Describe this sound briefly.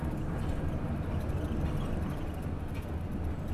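Steady low rumble of a bus in motion heard from inside the cabin, engine and road noise.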